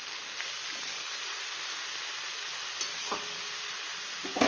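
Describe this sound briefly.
Chopped spinach sizzling in hot oil in a kadai while a spatula stirs and tosses it.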